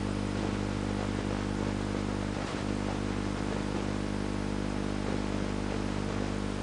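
Steady hiss with a low, even buzz beneath it: the noise a TV receiver or VCR puts out where no proper sound carrier is decoded, so the programme's own audio is missing.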